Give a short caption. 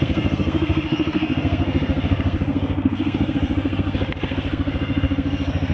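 Homemade engine-driven circular sawmill running steadily, its blade ripping through a coconut-wood log. The engine hum carries on throughout.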